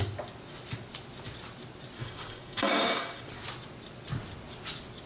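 A metal spoon clinking against a glass French press carafe of cold-brew coffee grounds: a few light taps, then one sharp ringing clink about two and a half seconds in.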